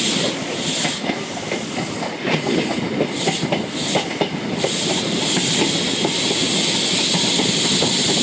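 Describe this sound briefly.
High Speed Train's coach wheels rolling slowly over jointed track and pointwork: a steady rumble with irregular clicks as the wheels cross rail joints and crossings, over a hiss.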